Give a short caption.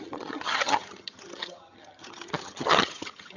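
Clear plastic wrap crinkling and tearing in irregular bursts as trading-card packs are unwrapped by hand.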